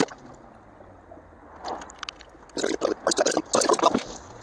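Degreaser being poured from a barrel into a small jug to top it up, the liquid splashing and sloshing in irregular spells that are busiest about two and a half to three and a half seconds in. A couple of sharp clicks come at the very start.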